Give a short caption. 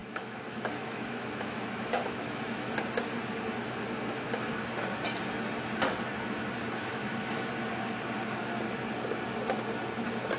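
A metal spoon clicking and scraping against a plastic container and a metal sheet pan while sliced almonds coated in syrup are tossed and spread out: scattered sharp clicks.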